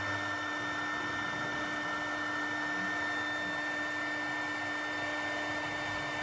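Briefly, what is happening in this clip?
CNC router spindle running at speed with a steady high whine while its bit engraves a wooden board, with lower tones that come and go and glide up and down in pitch as the head moves along the cut.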